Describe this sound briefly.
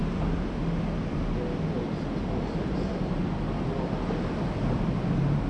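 Steady low rumble of a car driving in city traffic.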